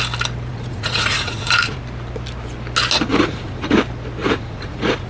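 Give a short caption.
A mouthful of dry Apple Pie Toast Crunch cereal squares being crunched and chewed.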